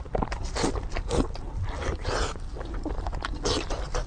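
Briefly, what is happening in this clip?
Close-miked eating sounds: biting into and chewing large pieces of skin-on braised pork belly, many short bites and chews coming in spells at irregular spacing.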